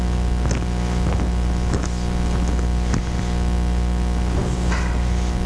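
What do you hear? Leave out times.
Steady electrical mains hum and buzz in the audio feed, with a few soft knocks and clicks scattered through it.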